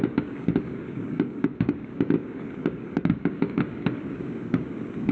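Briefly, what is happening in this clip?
Aerial fireworks display.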